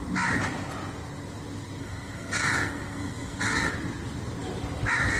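A crow cawing: four short, harsh calls at uneven intervals.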